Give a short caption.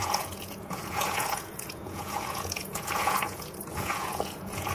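A hand squeezing and kneading a wet mixture of gram flour (besan) and chopped onion in a steel bowl.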